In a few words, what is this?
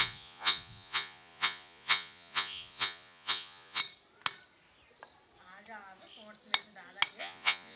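hammer on stone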